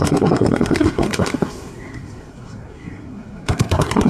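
Paintball markers firing rapid strings of shots, about a dozen a second. A long string runs for the first second and a half, then there is a lull, then a second, shorter burst comes near the end.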